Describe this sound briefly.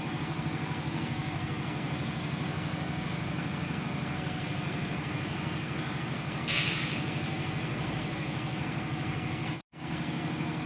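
Radial drilling machine running with a steady mechanical hum of several fixed pitches.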